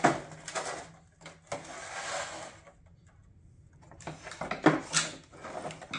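A plastic car headlight housing and its removed lens are handled on a wooden workbench: several knocks, a scraping slide of about a second a little after one and a half seconds in, then more knocks near the end.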